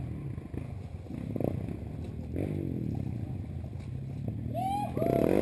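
Dirt-bike engine idling, with a couple of brief swells in engine speed. A short, louder, higher-pitched rising sound comes near the end.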